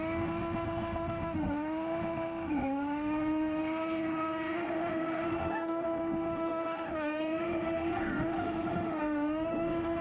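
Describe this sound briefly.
BMW E30's M20 straight-six engine held at high revs while spinning, with the rear tyres squealing. The revs stay high and steady, and several times they dip briefly and climb straight back.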